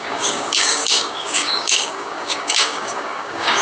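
Hands handling a battery cell and its probe wire with heat-shrink tubing: a few sharp little clicks with soft rustling between them.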